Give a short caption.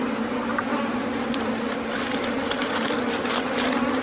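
Honeybee colony buzzing in a steady, dense hum as its ground-cavity nest is broken open and the comb pulled out.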